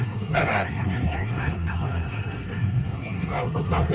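Voices of people talking in the background over a steady low rumble.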